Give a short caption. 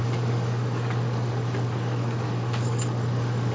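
Steady low hum over a constant background hiss, with a few faint, light clicks scattered through.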